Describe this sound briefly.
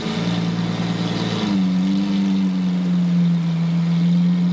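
Hamann-tuned Lamborghini Aventador's 6.5-litre V12 running at a steady low-rpm drone while crawling in traffic.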